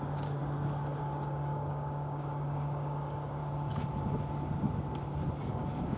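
Distant diesel locomotive engine running steadily as the train approaches, a low hum with a fainter higher tone above it; the low hum fades about five seconds in.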